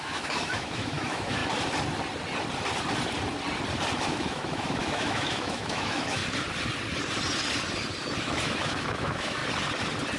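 Passenger train running across a steel truss railway bridge, heard from beside the coach's open window: a steady rumble of wheels on rails mixed with rushing wind, and scattered sharp clicks and clanks.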